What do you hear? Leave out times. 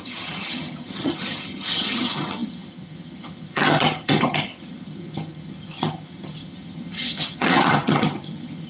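Knocks and bumps of things being handled close by, with light rustling.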